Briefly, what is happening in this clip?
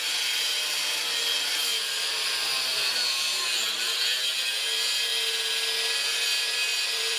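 DeWalt angle grinder cutting into the rusted steel frame of a 2005 Chevy Silverado.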